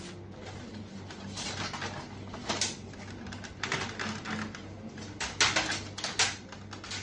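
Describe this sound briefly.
Plastic casing and scanner assembly of an HP LaserJet Pro 200 Color MFP M276n clicking, knocking and rattling irregularly as it is handled and worked loose during disassembly, over a steady low hum.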